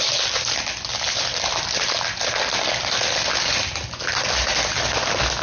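Crinkly plastic wrapper of a packet of chocolate digestive biscuits crackling as it is twisted and pulled open, with a loud crackle at the start.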